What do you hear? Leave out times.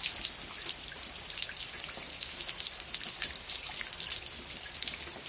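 Heavy rain falling steadily on tree leaves and concrete paving stones: a dense, even hiss dotted with many sharp little drop impacts.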